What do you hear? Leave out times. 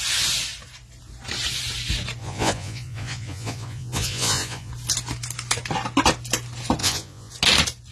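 Football trading cards handled in gloved hands: cards sliding and rubbing against each other in short rustling stretches, with many sharp clicks and flicks as they are flipped, over a steady low hum.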